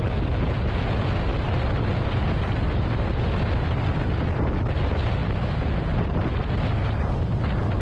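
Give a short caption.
Steady wind buffeting and rumble on the microphone of a Yamaha XMAX 250 maxi-scooter cruising at road speed on a highway, with no breaks.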